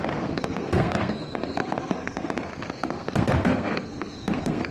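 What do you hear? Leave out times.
Fireworks finale: a dense, continuous barrage of bangs and crackles from shells bursting in quick succession.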